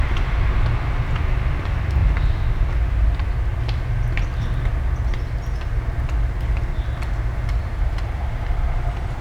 all the mornings of the ... - jul 30 2013 tuesday 07:32